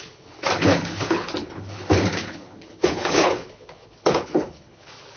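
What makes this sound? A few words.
plastic sack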